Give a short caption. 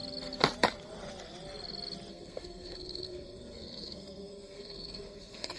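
An insect chirping steadily outdoors.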